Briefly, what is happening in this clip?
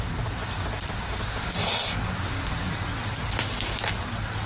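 Fire piston being worked between attempts.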